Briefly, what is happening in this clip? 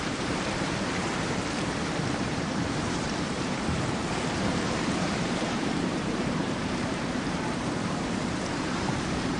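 Outboard-powered sport boats running past at speed: a steady low engine drone under the rush of hull spray and wake.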